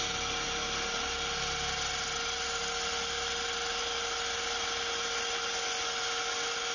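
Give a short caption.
Electric drill running as it bores a screw hole into a wall.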